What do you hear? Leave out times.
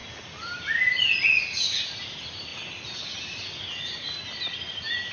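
Several birds chirping and singing at once.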